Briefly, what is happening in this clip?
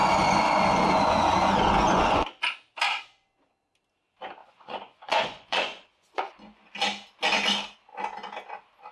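Scattered short clanks and knocks of tools and parts.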